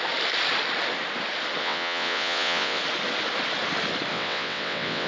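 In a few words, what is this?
boat wake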